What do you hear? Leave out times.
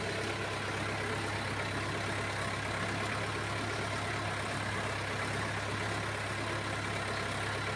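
Tractor diesel engine running steadily under load, heard close up from the driver's seat as the tractor drives through a muddy paddy field.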